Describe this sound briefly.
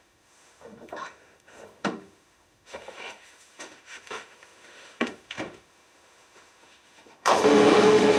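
Wooden boards and a clamp knocked and slid about on a drill press table, scattered knocks and rubs.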